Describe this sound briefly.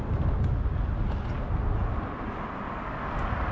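Wind rumbling on the microphone during a ride along a highway.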